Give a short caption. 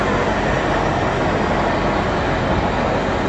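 Steady, even rumbling din of a busy exhibition hall, with no single knock or clank standing out.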